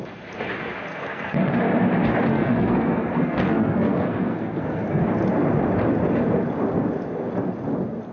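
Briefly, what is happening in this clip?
Two long peals of close thunder.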